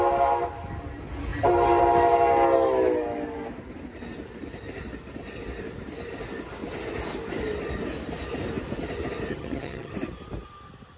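Amtrak passenger train passing close by. The locomotive's air horn sounds a short blast, then a long one whose pitch drops as the locomotive goes past, the end of a grade-crossing horn signal. Then the steady rolling noise of the bilevel Superliner cars going by, fading near the end.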